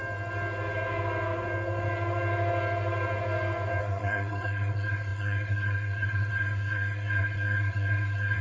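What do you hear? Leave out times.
Distant diesel freight locomotive's air horn sounding long chords for a grade crossing, with short breaks between blasts, growing louder as the train approaches. A steady high ringing tone, typical of the crossing's warning bell, runs underneath.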